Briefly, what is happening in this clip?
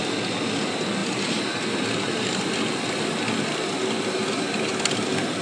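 HTC 950 RX concrete floor grinder running steadily.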